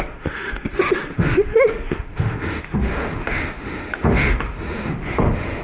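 A person breathing hard and sniffing in short, repeated bursts, with a few brief squeaky sounds in the first two seconds.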